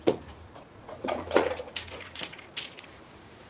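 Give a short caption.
Irregular knocks, scrapes and rustling of objects being handled and moved about.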